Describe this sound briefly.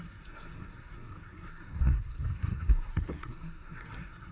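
Choppy water splashing and slapping against a sea kayak's hull as it moves through small waves, with wind buffeting the microphone in irregular gusts.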